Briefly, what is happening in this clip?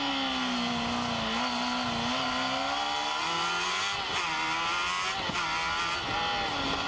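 Formula Student race car's engine heard onboard while lapping, its pitch dropping as it slows for corners and rising again as it accelerates out, several times over.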